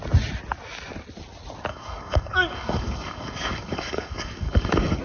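Footsteps and rustling on a grass yard, with two sharp knocks about two and four and a half seconds in.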